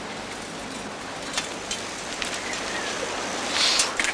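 Bicycles rolling over cobblestones: a steady rushing noise with a few light ticks and rattles. It swells briefly near the end as the riders pull up.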